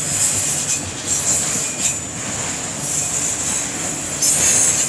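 Freight train autorack cars rolling past on the rails, wheels running over the track in a steady rumble and rattle. A thin, steady high whine runs underneath, and the high hiss swells at the start and again near the end.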